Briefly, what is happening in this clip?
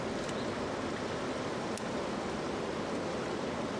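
Steady rush of flowing river water, with a few faint ticks.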